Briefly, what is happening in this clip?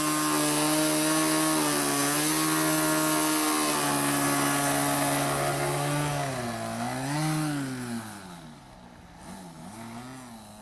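Propeller and motor of a 3D aerobatic RC model plane running at high throttle, a loud buzzing drone whose pitch rises and falls as the throttle is worked.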